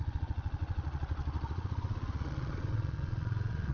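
Royal Enfield Classic 350's single-cylinder four-stroke engine pulling from low revs, its evenly spaced firing beats quickening as it accelerates.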